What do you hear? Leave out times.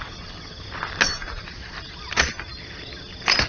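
Machete blade chopping through branches and brush.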